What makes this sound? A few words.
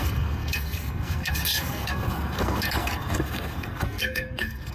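utensils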